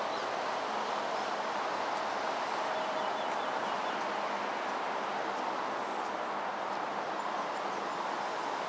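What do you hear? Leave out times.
Steady, even rushing background noise.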